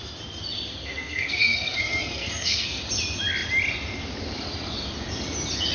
Thuin, Belgique - Birds in the forest
Belgian woods are not forests. It's an accumulation of trees. Inside run deep paths. You will find here shouting cyclists and noisy walkers. Above, it's an uninterrupted flight of take-off and landings. Downstairs is a tourist site: the Aulne abbey. An old vehicles parade makes a devil noise on the cobblestones. On the right is the village of Landelies. Sunday morning is a fine day today. A motorcycle concentration occupies the roads. At the top is Montigny-Le-Tilleul. Strident ambulances tear apart the soundscape. Belgium is that. It's nothing more than a gigantic pile of noise pollution, whatever the time whatever the day.
A moment, you have to mourn. The forest in Belgium no longer exists. These recordings made in the woods concentrate three hours of intense fighting, trying to convince oneself that something is still possible. Something is still possible ?
Common Chaffinch, lot of juvenile Great Tit, Blackbird.
Thuin, Belgium, 3 June 2018, ~08:00